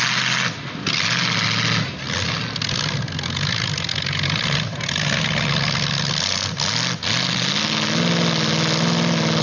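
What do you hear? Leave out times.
Mega truck's engine revving hard as it drives through a mud pit, its pitch climbing and falling again and again as the throttle is worked.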